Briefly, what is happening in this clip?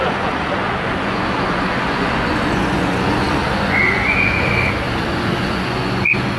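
Steady road traffic, cars passing.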